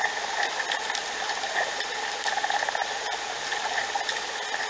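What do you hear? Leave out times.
Underwater sea ambience picked up by an underwater camera: a steady fizzing crackle of many tiny clicks.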